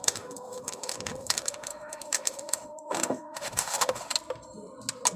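Irregular crackling clicks of thin plastic cups being handled, filled and pressed with crumbly coco peat and compost potting mix, then set down.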